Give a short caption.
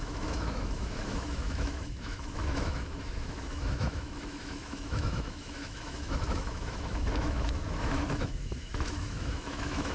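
Mountain bike being ridden over rough singletrack: the tyres roll over dirt and roots, and the bike knocks and rattles irregularly over the bumps.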